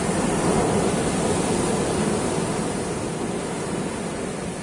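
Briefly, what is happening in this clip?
Ocean surf breaking and washing up a sand beach.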